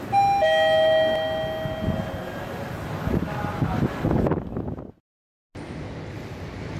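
Elevator arrival chime: two descending tones, ding-dong, ringing out for about two seconds, followed by low rumbling thuds. After a brief cut to silence, steady background hum.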